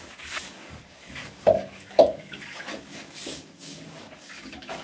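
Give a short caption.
Brush dabbing and scrubbing liquid waterproofing onto a rough concrete bathroom wall, in irregular wet strokes.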